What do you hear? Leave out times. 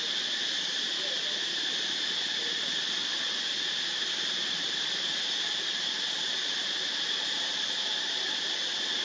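Steady insect chorus in the forest, a continuous high-pitched buzz that does not change.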